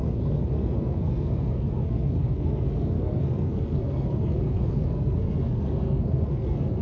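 Steady low rumble of a car travelling at highway speed: road and wind noise.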